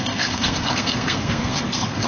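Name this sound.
spatula and wok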